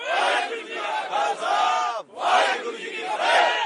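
A group of soldiers shouting a war cry in unison, several long, loud shouts one after another.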